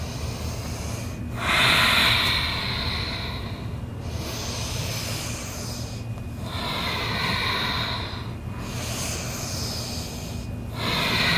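A woman taking slow, deep breaths, audible through the nose, about five breath sounds of roughly two seconds each, alternating louder and softer as inhales and exhales.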